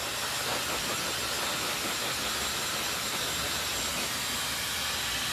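Handheld hair dryer running steadily, a continuous hiss of blown air, rough-drying permed hair.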